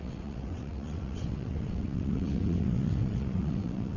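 Graphite pencil scratching on paper in short sketching strokes, over a steady low background hum.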